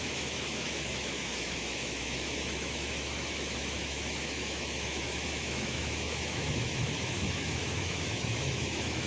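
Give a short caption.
Steady rushing noise of a swollen, muddy river, with the low rumble of a wheel loader's diesel engine working among landslide boulders.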